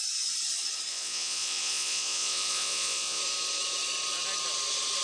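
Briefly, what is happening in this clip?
Electric stone grinding mill running and grinding wheat into flour: a loud, steady whir with a high hiss and a faint steady whine.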